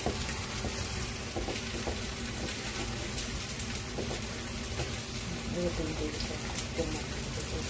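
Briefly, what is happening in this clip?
Potato and vegetable pancakes frying in shallow oil in a nonstick pan, a steady crackling sizzle, as they are pressed down with a wooden spatula.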